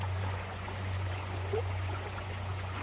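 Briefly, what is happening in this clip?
Shallow jungle stream rushing and babbling over rocks, heard close up, with a steady low rumble underneath.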